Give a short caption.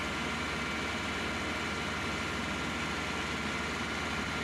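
Caterpillar 3208 V8 diesel of a crane truck running steadily while the boom is moved, with a steady high whine on top of the engine.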